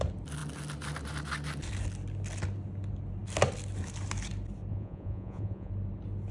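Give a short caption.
Unboxing by hand.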